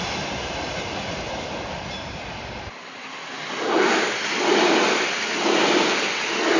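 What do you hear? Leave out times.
Trains passing level crossings in several short clips: a metro train, an articulated light-rail tram and a commuter train running by over the tracks.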